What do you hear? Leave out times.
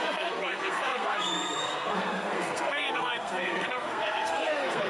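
Rugby crowd in a stadium stand shouting and cheering, many voices overlapping with short calls that rise and fall in pitch.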